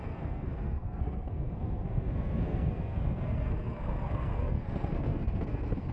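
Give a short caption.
Loud, steady rushing and buffeting of airflow over the camera microphone on a paraglider in flight.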